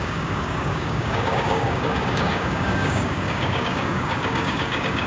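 Distant motor traffic: a steady low hum of engines and road noise, swelling slightly about one and a half seconds in.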